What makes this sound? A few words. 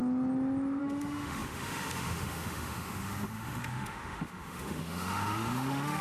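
car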